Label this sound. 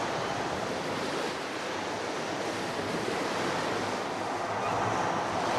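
ocean waves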